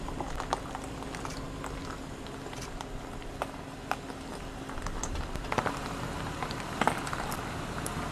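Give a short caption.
Land Rover Defender V8 crawling over a steep loose-gravel track: stones crunch and pop under the tyres over a low engine rumble.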